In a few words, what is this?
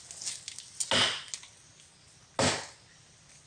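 wood knocks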